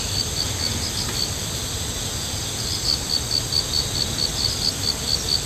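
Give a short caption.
Insects chirping: a steady high ringing underneath.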